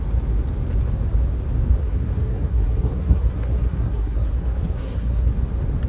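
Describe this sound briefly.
Steady low rumble of an Amtrak California Zephyr passenger train running along the track, heard inside the passenger car, with a few faint clicks.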